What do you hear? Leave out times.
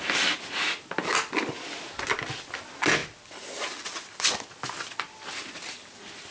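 Handling of a hard plastic pistol case.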